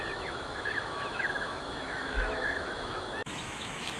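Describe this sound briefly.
Birds calling at a wetland: many short, quick chirps and trills repeating over a steady background hiss.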